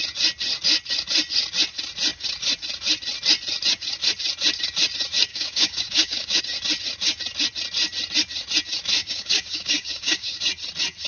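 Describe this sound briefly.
Hand saw cutting firewood in quick, even back-and-forth strokes.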